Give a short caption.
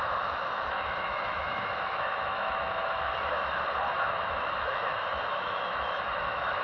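CB radio receiver hissing with static over an open channel, a weak, unintelligible voice faintly under the noise.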